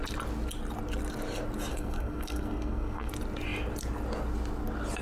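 Fingers picking through small braised morsels of meat in chili oil on a plate, making scattered small clicks as the oily pieces are handled, over a steady low hum.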